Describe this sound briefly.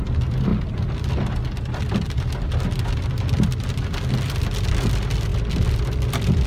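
Heavy rain falling on a car's roof and windshield, heard from inside the cabin as a dense patter of drop hits over a steady low rumble.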